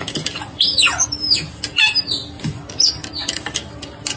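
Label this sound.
otter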